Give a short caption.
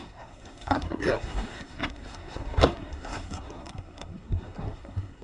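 Cardboard box being opened by hand: its seal is broken and the lid flaps pulled open with scraping and rustling.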